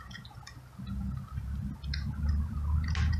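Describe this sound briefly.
A cat chewing dry kibble, with sharp crunching clicks coming in small clusters as the pellets break.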